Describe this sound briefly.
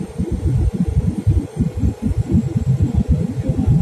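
Passenger aircraft cabin noise heard through a phone microphone: a loud, uneven low rumble with no distinct tones.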